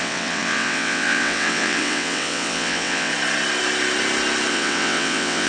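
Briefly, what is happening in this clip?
Jigsaw with a thin blade sawing through the solid aluminum wall of a truck camper shell.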